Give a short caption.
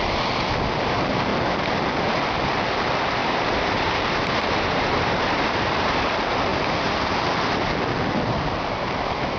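Rough ocean surf breaking on a sandy shore.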